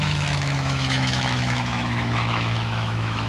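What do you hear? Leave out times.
Piston-engined propeller airplane flying past.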